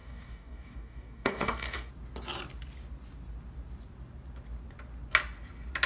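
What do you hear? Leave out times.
Scattered small clicks, taps and rubbing as the oscilloscope's keypad circuit board and plastic front-panel parts are handled and fitted into the chassis, over a steady low hum.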